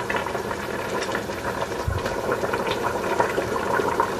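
Stockpot of meat and vegetables simmering in their juices: faint, steady bubbling and crackling, with one soft low thump about two seconds in.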